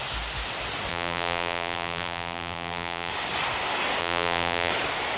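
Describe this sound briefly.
Small waves washing onto a sandy beach, with wind buffeting the microphone.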